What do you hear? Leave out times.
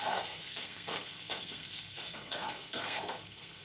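Chopped onion, garlic and ginger sizzling in hot oil in a kadai, being stirred, with the utensil scraping and knocking against the pan.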